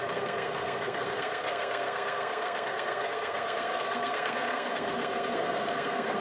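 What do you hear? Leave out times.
Yamaha 8 HP two-stroke twin-cylinder outboard motor running steadily at a constant speed, its cooling water circulating and streaming from the tell-tale.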